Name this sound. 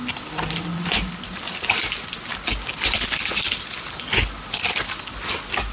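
slime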